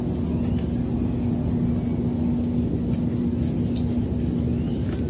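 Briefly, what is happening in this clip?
Crickets trilling in a steady, fast-pulsing chorus.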